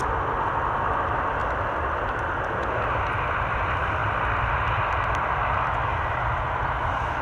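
Aircraft engines running: a steady, even rushing noise with a few faint ticks on top.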